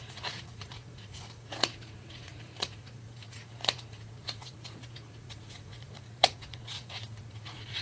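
Small scissors snipping away excess black glitter craft foam (foamy) from a thermoformed doll's shoe: faint, scattered snips and clicks, with four sharper ones standing out.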